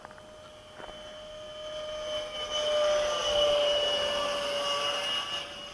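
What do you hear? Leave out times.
Electric ducted fan of a 64 mm EDF RC jet whining in flight.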